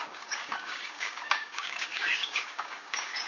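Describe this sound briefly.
Crinkly nylon rustling and scratching in irregular bursts from a Cat's Meow cat toy.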